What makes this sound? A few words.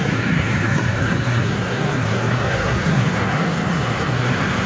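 truck engine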